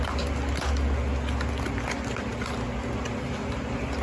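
A few short, sharp crackles and ticks as the tape and wrapping on a small gift are picked at and peeled by hand, the sharpest a little under a second in, over a steady low hum.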